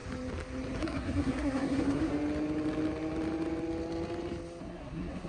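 Car engine pulling under acceleration, its pitch rising steadily for about four seconds, then easing off near the end, over road and wind noise.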